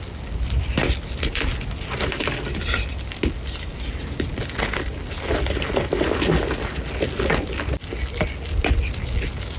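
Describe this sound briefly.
Soft, crumbly blocks of packed white powder being squeezed and snapped apart by hand: irregular soft crunches and crackles with powder pattering down.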